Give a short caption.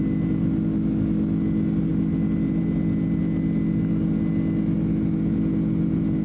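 Cabin noise inside a Boeing 767-300 climbing after takeoff: the steady drone of its General Electric CF6 turbofan engines and rushing air.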